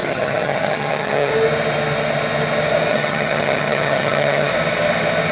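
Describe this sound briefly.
A 1/3 hp three-phase Lightnin mixer motor, run by a variable frequency drive, speeding up with its propeller spinning in air: a hum that slowly rises in pitch and grows louder, with a steady high-pitched whine over it.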